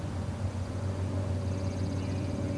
1000 barrels of Canadian tar sands crude oil spilled here on July 27 2012. Less than one year later, excavation and repair work is still clearly visible due to distinct plants which grow only where topsoil was disturbed. Expect many more spills such as this due to pipeline rupture, negligence, and other causes all across the country if / when the XL pipeline gets built.
Wisconsin, United States of America, 5 May, 17:09